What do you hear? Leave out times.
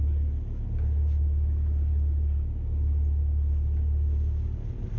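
Motorboat's engine running with a steady low rumble that dips briefly a few times.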